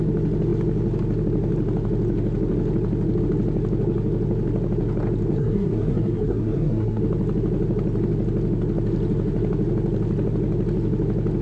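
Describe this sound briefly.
Albin Vega sailboat's auxiliary engine running at a steady speed as the boat motors along, a loud, even low hum that does not change.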